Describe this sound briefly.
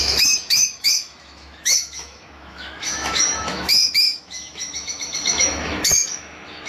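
Fischer's lovebirds chirping and calling: high-pitched, shrill chirps coming in quick, irregular bursts, several calls overlapping.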